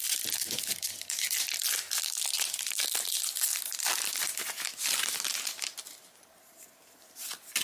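A trading-card booster pack wrapper crinkling and tearing as it is opened by hand, dense crackling for about six seconds, then a single soft tap near the end.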